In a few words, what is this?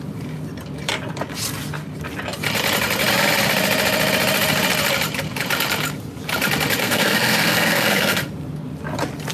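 sewing machine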